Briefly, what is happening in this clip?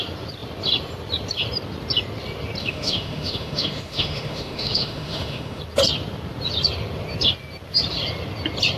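Small birds chirping faintly in quick, irregular runs of short, high calls.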